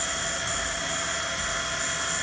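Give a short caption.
CNC milling machine spindle running with a steady whine while an end mill takes a light finish pass over a metal bearing housing, stepping back and forth along a flow-line toolpath and shedding small chips.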